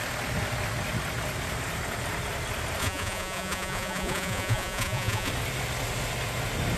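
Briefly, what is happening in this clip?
Mercedes-Benz SK tractor unit's V8 diesel engine idling steadily.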